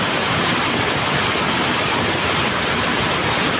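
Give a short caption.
Loud, steady machinery din of a textile mill: an even hiss-like noise that does not change, with no separate knocks or beats standing out.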